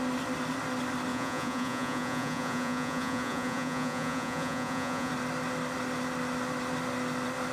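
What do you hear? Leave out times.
Cleanblend 1800-watt commercial blender motor switched on and blending whole vegetables into soup.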